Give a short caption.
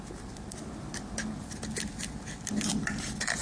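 Foil wrapper of a chocolate egg being peeled and torn off by hand, crinkling and crackling in many short bursts.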